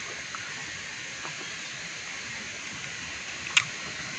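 Steady outdoor hiss, like running water, with a sharp click just after the start and another near the end.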